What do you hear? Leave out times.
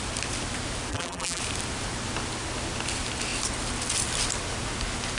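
Light handling noises of plastic candy-kit packets and a plastic tray.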